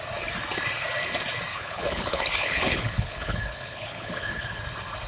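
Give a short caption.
Electric hand mixer running with a steady whine, its beaters whisking pancake batter in a glass bowl, with a few brief louder bursts of noise where the beaters catch the batter and the bowl.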